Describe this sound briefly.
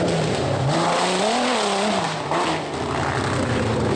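Engines of modified off-road 4x4 race vehicles revving up and down hard under load as they climb dirt tracks.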